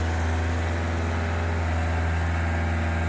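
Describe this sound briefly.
Bobcat S450 skid-steer loader's diesel engine running steadily with a deep hum while the loader works.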